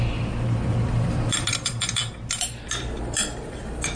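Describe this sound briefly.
Light clicks and clinks of a metal spoon and a glass measuring cup against plastic egg cooker cups as whisked egg mixture is poured in.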